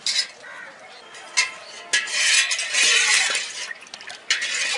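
Steel spoon clinking against an aluminium pot and stirring milk in it, with a few sharp clinks early and two longer stretches of stirring and sloshing from about two seconds in.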